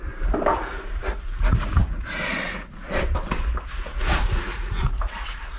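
A man breathing hard in short pants, about once a second, with a few sharp knocks from him moving over rock.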